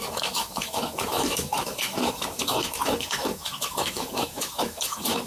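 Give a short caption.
Close-up chewing of mouthfuls of rice, dal and fried vegetables eaten by hand: a dense, continuous run of small clicks.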